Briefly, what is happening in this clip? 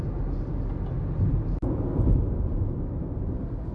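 Steady road and tyre rumble heard inside a car cabin at freeway speed.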